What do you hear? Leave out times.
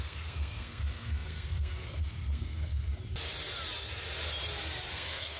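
Electric angle grinder grinding and sharpening the edges of steel knife blades. It makes a continuous high whine that dips and recovers in pitch as the disc is pressed onto the steel and eased off.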